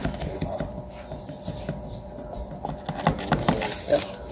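Plastic scoop tapping and scraping against a plastic baby bottle as powdered formula is spooned in: a run of small irregular clicks, with a louder knock near the end.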